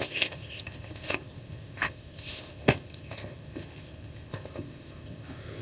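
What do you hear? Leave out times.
Stacks of paper comic books being handled and set down: papery rustling and sliding, with a few soft taps, over a steady low hum.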